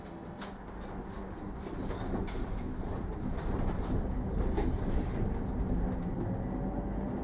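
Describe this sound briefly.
Interior of a SOR EBN 9.5 electric bus under way: steady road rumble that builds as the bus gathers speed.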